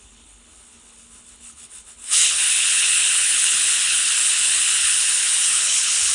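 Pressure cooker venting its steam in a steady hiss. It starts faint, then jumps suddenly loud about two seconds in and holds. This is the cooker's pressure being let out after cooking so that the lid can be opened.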